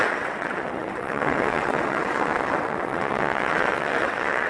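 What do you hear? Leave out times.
Skis hissing and scraping over groomed hardpack snow during a downhill run, mixed with wind rushing over the helmet camera's microphone, swelling and easing with the turns.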